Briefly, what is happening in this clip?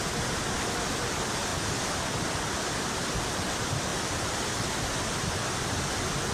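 Flash-flood water surging across a dry wash, a loud, steady rush of muddy water.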